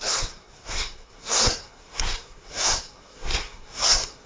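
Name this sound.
breathing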